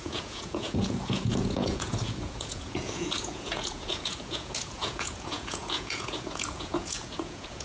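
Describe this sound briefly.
Close-miked chewing and wet mouth sounds of someone eating pav bhaji (soft bread and mashed vegetable curry) with her fingers: many small smacks and clicks.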